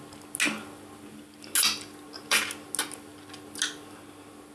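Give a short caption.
Close-miked mouth sounds of someone eating ogbono soup with fufu by hand: chewing and finger-sucking.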